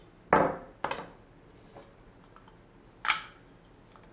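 Small plastic GoPro mount pieces being handled and fitted together: a few sharp clicks and knocks, the loudest about half a second in, another about a second in and a third a little after three seconds.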